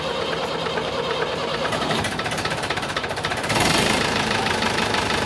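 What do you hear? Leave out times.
David Brown 990 four-cylinder diesel engine on a cold start.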